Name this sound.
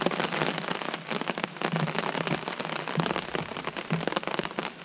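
rain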